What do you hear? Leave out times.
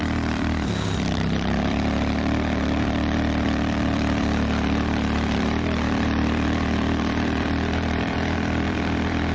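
Vintage garden tractor's small engine running under load as it drives across snow.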